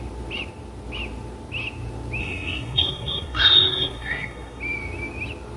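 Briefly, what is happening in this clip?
Small pet parrots chirping and whistling in a cage.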